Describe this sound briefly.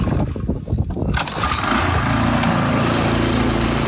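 Toro TimeMaster lawn mower's Briggs & Stratton engine being started.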